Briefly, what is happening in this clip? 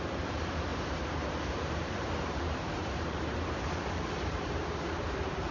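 Cab-less passenger car of an 81-717.5/714.5 metro train running through a tunnel, heard from inside: a steady loud rumble and rush of wheels and air.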